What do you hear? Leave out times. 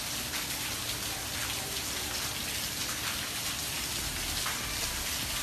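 Jets of a ground-level splash-pad fountain spraying up and falling back onto wet paving: a steady, even hiss of splashing water.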